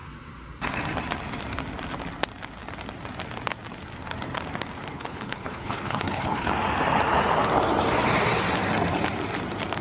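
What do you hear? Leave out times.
Airbus A320-family airliner's jet engines running as it rolls out on a wet runway.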